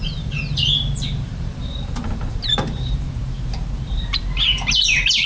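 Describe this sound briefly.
A caged, hand-reared pica hueso singing.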